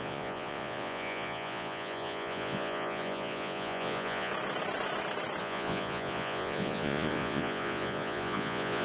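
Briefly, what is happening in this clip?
Jeep engine running as the vehicle drives along.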